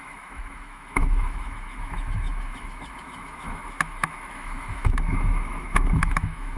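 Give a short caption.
Plastic hull of an Old Town Pack Angler canoe being dragged over grass and rough ground, heard through a camera mounted on its bow.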